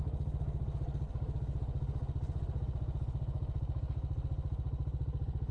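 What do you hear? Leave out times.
Motorcycle engine running while riding, its note drifting up and down with the throttle.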